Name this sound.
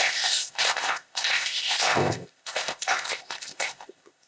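card pack wrapper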